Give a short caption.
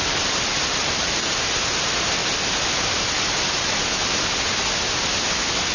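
Loud, steady hiss of static-like white noise, strongest in the treble, with no other sound standing out.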